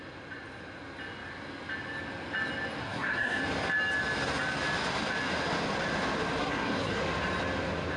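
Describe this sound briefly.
VIA Rail passenger train, led by a GE Genesis P42DC diesel locomotive, approaching and passing.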